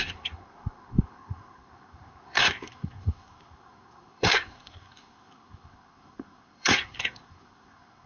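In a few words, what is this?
tool strike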